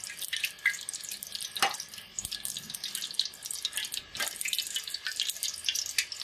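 Oil heating in an aluminium frying pan on a gas burner, crackling and spitting in a dense run of small pops, with a couple of sharper pops about one and a half and four seconds in.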